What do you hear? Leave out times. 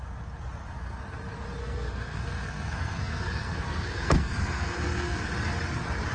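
The Ram 1500 EcoDiesel's 3.0-litre V6 turbodiesel running at idle, a steady low drone.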